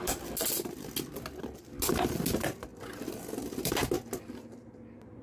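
Plastic Beyblade tops spinning in a plastic stadium, a steady whir under clusters of sharp clattering clicks as plastic strikes plastic. The sound cuts off suddenly near the end.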